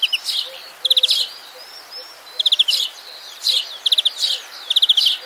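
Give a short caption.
European greenfinch singing.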